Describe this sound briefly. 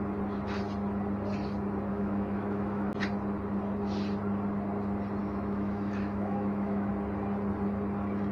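A steady low hum runs throughout, with scattered short scrapes and taps of a trowel and hands working cement mortar into a tiled wall around a shower valve.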